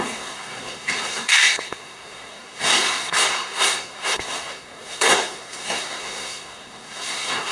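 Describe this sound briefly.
A walking-stick umbrella striking a watermelon over and over: a run of irregular sudden blows.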